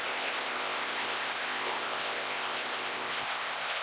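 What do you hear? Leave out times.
Shallow river riffle flowing over stones.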